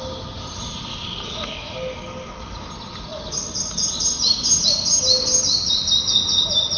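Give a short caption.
Songbirds singing in a forest, several short phrases overlapping.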